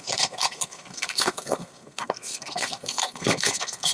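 Snack packaging being worked open by hand: a run of irregular crackles, rustles and clicks as the wrapping is picked at and pulled.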